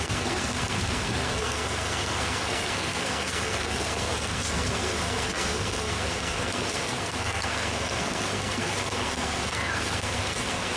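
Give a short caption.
Light rain falling steadily, an even hiss.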